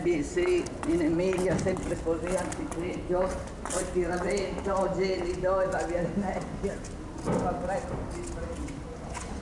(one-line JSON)
{"title": "San Michele Church, Pavia, Italy - 04 - October, Tuesday 8am, foggy 11C, empty square few people passing by", "date": "2012-10-23 08:20:00", "description": "First day of fog of the season, early morning, empty square, birds and few people passing by. an old woman steps out of the church and talking to herself complains about the fog.", "latitude": "45.18", "longitude": "9.16", "altitude": "79", "timezone": "Europe/Rome"}